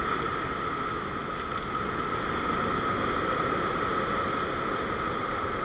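Ocean surf washing over a rock ledge as a steady, even rush, with wind on the microphone and a thin steady tone underneath.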